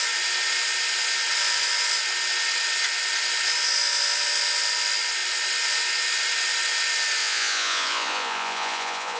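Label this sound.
wood lathe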